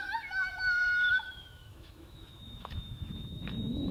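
A child's long, high-pitched held shout that fades out about two seconds in, followed by a low rumble of wind and handling noise on the microphone as the camera swings around.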